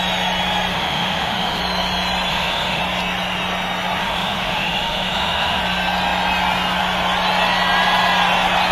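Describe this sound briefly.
Large concert crowd cheering steadily, with many whistles and whoops rising and falling over the roar, and a faint steady hum underneath.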